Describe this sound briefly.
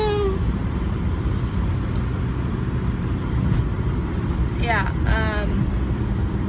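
Steady road and engine noise inside a car driving at highway speed.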